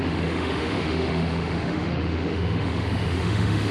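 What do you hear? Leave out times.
Siemens Desiro Classic diesel railcar pulling into a platform.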